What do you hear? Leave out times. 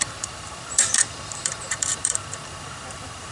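Tin snips cutting short slits into the rim of a tin can lid: a scattering of sharp metallic clicks and snips, several in close pairs, as the blades bite through the thin sheet steel.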